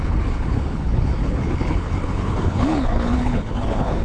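KTM Duke 390 single-cylinder motorcycle being ridden, its engine under heavy wind rumble on the microphone. A short pitched sound rises, falls and levels off about three seconds in.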